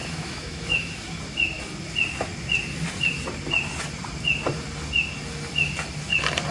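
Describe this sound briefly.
Night-time chirping.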